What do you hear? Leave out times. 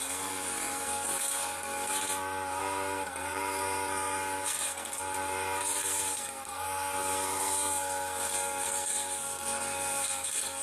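Stihl 3001 two-stroke backpack brush cutter running at high revs while its large blade cuts tall grass. The engine pitch dips briefly and climbs back many times.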